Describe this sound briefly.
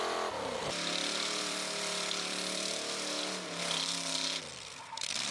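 1965 Chevy C10 rat rod's 400 small-block V8 during a burnout.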